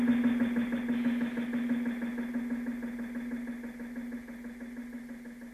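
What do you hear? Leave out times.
An idling engine's steady, evenly pulsing hum, fading out slowly.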